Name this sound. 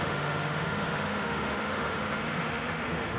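engine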